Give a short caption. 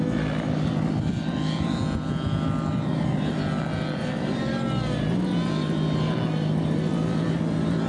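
Radio-controlled scale model helicopters running on the ground. Their motor and rotor whine has several pitches that glide up and down.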